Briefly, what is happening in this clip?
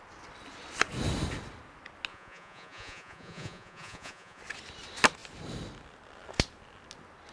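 Pry tools and gloved hands working under the cracked screen glass of a Surface Pro 9 tablet: several sharp clicks as the tool snaps against the glass and frame, with scraping and rustling in between.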